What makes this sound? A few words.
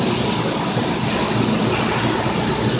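machinery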